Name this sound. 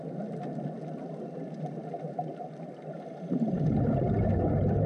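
scuba bubbles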